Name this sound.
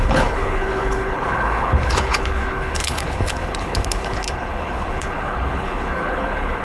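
siren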